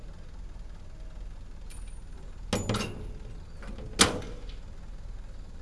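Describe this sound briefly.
Dump truck's diesel engine running steadily while the tipped bed is lowered, with a few sharp metal clanks.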